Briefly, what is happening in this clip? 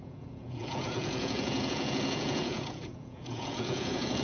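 Electric home sewing machine stitching fabric in short runs.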